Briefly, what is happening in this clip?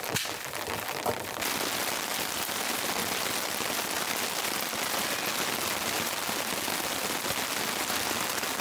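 Heavy rain falling steadily, with scattered sharp ticks and knocks over the steady noise of the rain.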